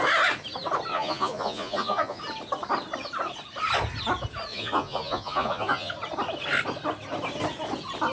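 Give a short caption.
A flock of chickens, hens and growing chicks, clucking and cheeping continuously as they forage.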